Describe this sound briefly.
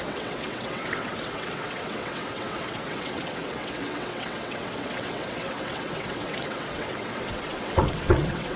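Steady watery hiss of the diving pool.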